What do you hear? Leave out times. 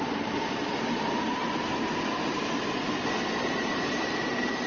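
An E2 series Shinkansen train pulling out and accelerating, its traction motors giving a whine of several tones that rise steadily in pitch as it gathers speed.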